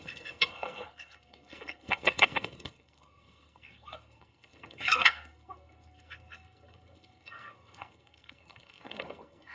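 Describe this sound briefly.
Free-range hens clucking and calling while feeding on chopped greens.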